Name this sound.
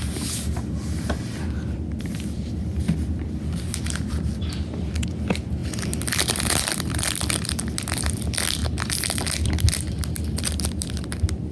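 foil wrapper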